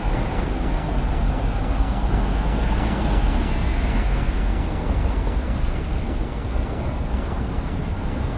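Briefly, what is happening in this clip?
City street traffic noise: a steady low rumble.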